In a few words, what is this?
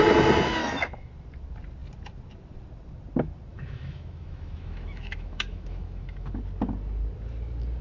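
cordless drill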